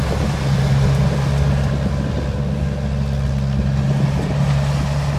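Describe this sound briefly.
Small crawler bulldozer's diesel engine running steadily under load.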